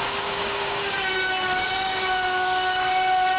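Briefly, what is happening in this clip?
Router spindle on a CNC Shark running at a steady high whine while its bit mills a rectangular pocket in wood.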